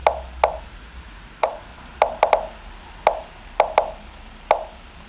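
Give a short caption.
Online chess move sounds from lichess.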